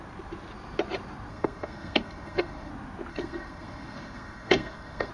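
Small sharp metal clicks and taps at irregular intervals as a screwdriver pries at a snap ring on a snowmobile starter's pinion shaft. The sharpest clicks come right at the start and a little before the end.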